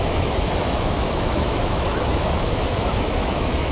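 Waterfall pouring over rocks into a pool, a steady, loud rush of water.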